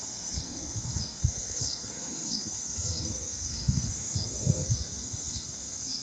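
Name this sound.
insects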